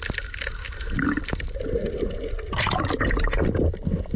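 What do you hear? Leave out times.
Water heard underwater through the camera: muffled sloshing and gurgling over a steady low rumble, with many small clicks and knocks.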